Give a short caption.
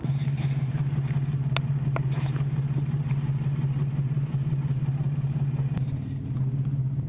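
Toyota 4Runner's engine held at high, steady revs as the SUV works its way up a steep dirt slope off-road.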